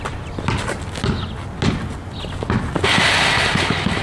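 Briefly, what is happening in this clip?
A basketball dribbled on a concrete court.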